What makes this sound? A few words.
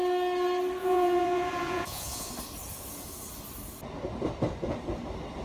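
train horn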